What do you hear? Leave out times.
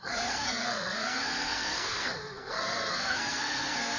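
Brushless motors and ducted propellers of a GEPRC Cinelog 35 FPV cinewhoop drone whining, the pitch rising and falling with the throttle.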